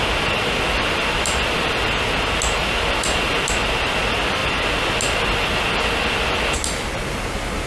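About seven sharp computer mouse clicks, spaced unevenly, over a faint steady hiss.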